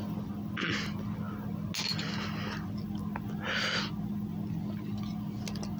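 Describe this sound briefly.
Fingers handling a plush toy's cardboard hang tag: light clicks, taps and a few short rustles over a steady low hum.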